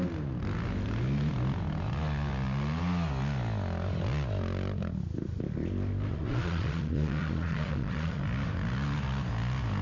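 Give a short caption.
Racing ATV engines revving up and down again and again under load as the quads climb a steep dirt hill, loud throughout.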